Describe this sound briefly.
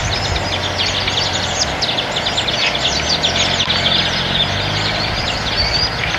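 Outdoor ambience of many birds chirping and twittering without a break over a low rumble, with a few sharp single clicks scattered through.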